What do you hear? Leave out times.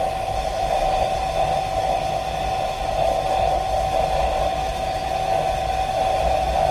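Hair dryer running steadily on hot air with a fixed whine, warming the phone's double-sided adhesive tape to make it sticky again.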